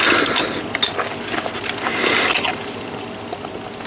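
Plastic parts of a Transformers toy figure clicking and rattling as it is picked up and handled, with a few sharp clicks in the first second and one more about two and a half seconds in.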